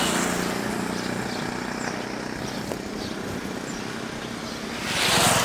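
Motorcycle engines running as the bikes ride past on the street, slowly fading. A brief swell of louder noise comes near the end.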